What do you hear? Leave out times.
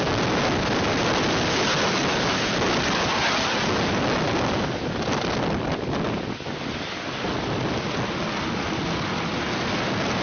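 F-35B jet engine and lift fan running loud in short-take-off and vertical-landing mode, a steady rush of jet noise with high turbine whines sliding down in pitch.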